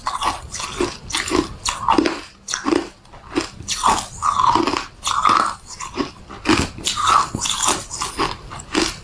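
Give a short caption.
Close-up biting and chewing of a porous chunk of freezer frost ice: a steady run of crisp, loud crunches, one after another with each bite and chew.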